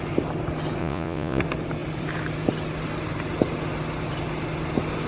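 Night chorus of crickets, a steady high trill, with a low steady hum under it and a few sharp clicks about once a second.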